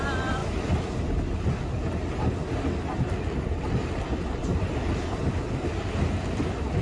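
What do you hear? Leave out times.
Heavy rain and strong storm wind heard from inside a moving van: a steady, loud rush with a deep rumble underneath.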